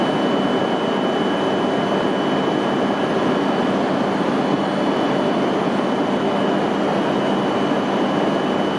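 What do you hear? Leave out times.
E5 series Shinkansen train humming at the platform: a steady rushing hum with a faint high whine running through it.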